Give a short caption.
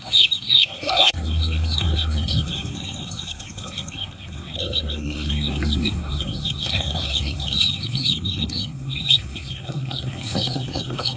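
A brood of Cornish Cross meat chicks peeping without pause, a dense chorus of short, high, overlapping chirps.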